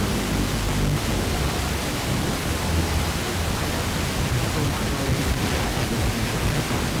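FM radio receiver hissing with steady, loud static: the tuned channel holds no strong signal. Faint, broken traces of a distant station come through under the noise.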